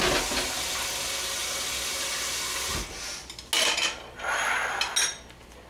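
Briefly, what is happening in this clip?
Kitchen tap running into the sink.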